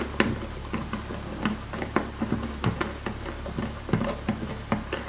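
A 1/4 inch hand driver tightening a small threaded pillar into a metal bottom plate by hand: a series of small, irregular clicks and ticks, about two or three a second.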